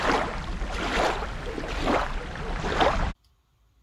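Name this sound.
water waves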